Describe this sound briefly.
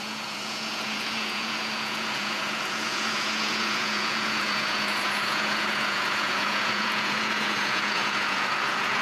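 John Deere tractor's diesel engine running as the tractor drives up, growing steadily louder as it nears.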